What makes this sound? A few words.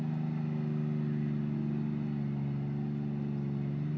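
motor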